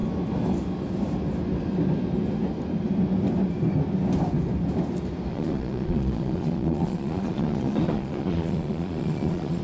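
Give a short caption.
London Underground District Line train running at speed, heard from inside the carriage: a steady, even rumble of wheels on rail with occasional faint clicks.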